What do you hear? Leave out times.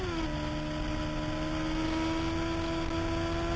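Onboard sound of a Honda CBR600 F4i sportbike's inline-four engine on track with wind rush.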